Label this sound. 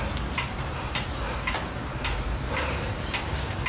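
clock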